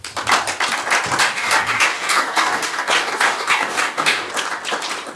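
Audience applauding, a dense run of many hands clapping that starts a moment in and eases off a little near the end.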